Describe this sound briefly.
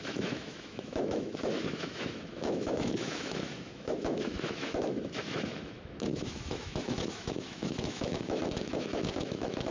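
Daytime ground-fired fireworks in the Valencian mascletà style.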